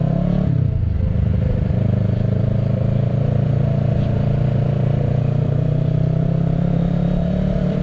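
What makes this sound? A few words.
motorcycle engine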